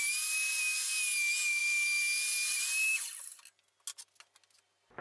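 Table saw running with a steady high whine and hiss, which cuts off about three seconds in. A few light clicks follow, then faint knocks of wood being handled near the end.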